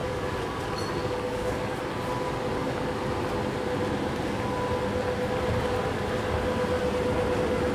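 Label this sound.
subway train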